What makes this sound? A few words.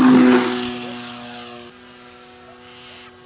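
model airplane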